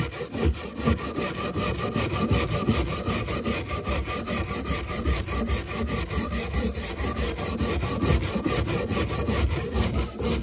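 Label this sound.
rubbing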